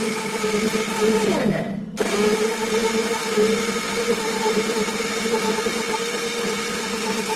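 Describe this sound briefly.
Countertop blender puréeing sugared strawberries with no added water. After a few clicks of handling.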